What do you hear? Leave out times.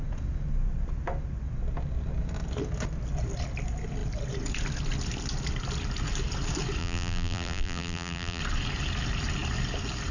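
Water running and splashing from a kitchen tap into a sink over a steady low rumble.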